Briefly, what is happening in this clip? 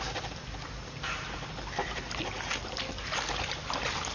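Water splashing and lapping in small irregular bursts as a baby monkey swims.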